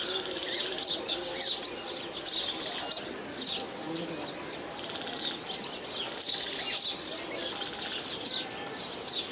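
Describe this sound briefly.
Birds chirping.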